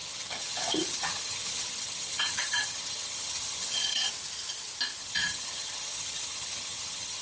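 Instant noodle block cooking in a hot wok: steady sizzling hiss with a few sharp pops and clicks, cutting off suddenly near the end.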